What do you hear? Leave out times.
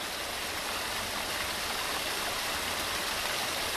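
Steady rushing of water pouring over a small stone weir.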